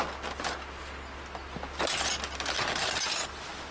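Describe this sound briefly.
Irregular knocks, scrapes and rustles of camp-kitchen gear being handled and set down on a stainless steel table, a few sharper clacks standing out.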